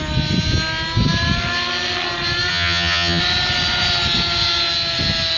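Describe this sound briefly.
TSA Infusion 600N Pro nitro RC helicopter in flight: its two-stroke glow engine whines along with the rotors.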